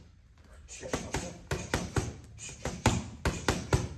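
Boxing gloves smacking into focus mitts in a quick-hands jab-cross-uppercut drill: after a pause of about a second, a fast run of sharp smacks, roughly three or four a second.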